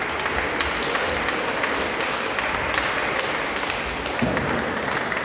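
Steady hall hubbub dotted with many scattered clicks of table tennis balls hitting bats and tables, from several tables in play at once.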